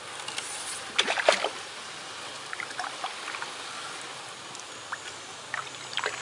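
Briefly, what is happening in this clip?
Canoe paddling.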